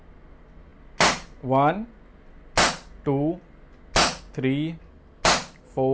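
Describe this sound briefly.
Crosman SNR357 CO2 air revolver firing .177 lead pellets.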